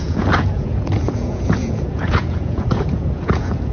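Footsteps of a person walking at a steady pace on a wet dirt path, a step about every 0.6 seconds.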